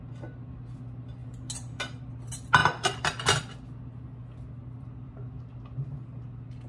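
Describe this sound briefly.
Dishes and cutlery clinking and clattering: a ceramic plate, metal forks and a stainless-steel pot knocked and set down in scattered clinks.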